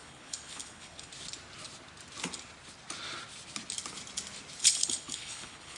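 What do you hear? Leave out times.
Gloved hands handling stiff copper ground wires and a push-in wire connector: scattered small clicks and clinks as the wires are pushed into the connector.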